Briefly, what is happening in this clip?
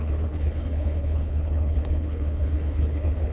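Steady low rumble of motor traffic, with faint scattered crunches of cats chewing dry kibble over it.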